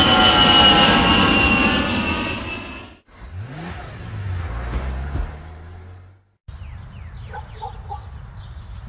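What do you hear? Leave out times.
A jet airliner passing low on its landing approach.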